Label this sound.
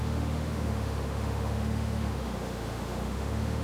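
forklift engine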